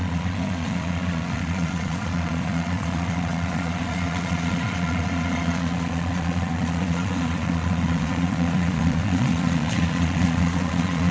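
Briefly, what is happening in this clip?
Yanmar AW82 combine harvester's 82-horsepower diesel engine and threshing drum running steadily under load while it cuts rice, a dense low rumble with a steady whine on top.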